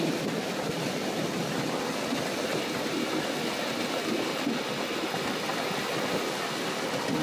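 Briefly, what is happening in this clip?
Small aluminum boat under way: water slapping irregularly against the hull, mixed with wind buffeting the microphone.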